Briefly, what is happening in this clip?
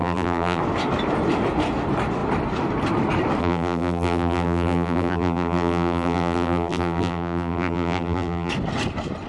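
Narrow-gauge passenger coaches of the Cumbres & Toltec steam train rolling past, steel wheels clicking and clattering over the rails and road crossing.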